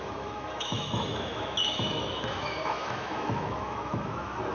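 Basketball game on a hardwood court: the ball bouncing in repeated thuds over a murmur of players' and spectators' voices, with two sharp high-pitched squeaks about a half and one and a half seconds in.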